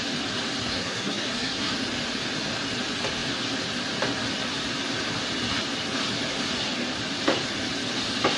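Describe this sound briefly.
Ground pork sizzling as it fries in a stainless steel saucepan, stirred with a spatula that clicks and scrapes against the pan a few times.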